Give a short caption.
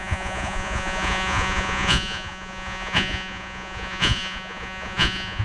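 Excavator's diesel engine idling steadily under a string of sharp, ringing metal-on-metal hammer blows.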